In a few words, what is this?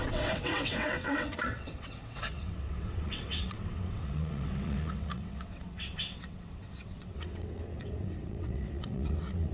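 hand saw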